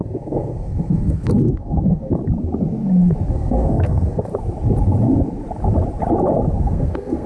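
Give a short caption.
Muffled underwater sound picked up by a camera in its waterproof housing.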